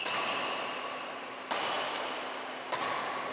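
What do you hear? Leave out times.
Badminton rally.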